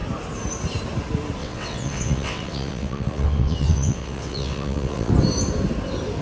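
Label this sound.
bird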